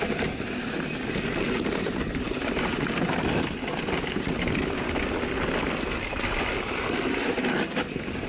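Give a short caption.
Nukeproof Megawatt electric mountain bike descending a dirt forest trail at speed: tyres rumbling over dirt, rocks and roots, the bike knocking and clattering on the bumps, with wind buffeting the microphone.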